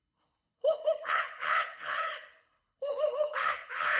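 A man's high, put-on childlike voice squealing and shrieking in mock excitement and surprise, without words. It starts about a second in and comes in two stretches, the second with a warbling, wavering pitch.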